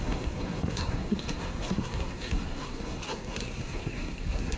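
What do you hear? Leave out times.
Mountain bike being ridden on dirt singletrack: tyres rolling over the trail and the bike rattling, with scattered sharp knocks and clicks over a steady low rumble.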